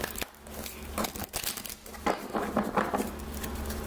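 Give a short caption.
Oracle card deck being shuffled by hand: an irregular run of papery rustles and short clicks, over a steady low hum.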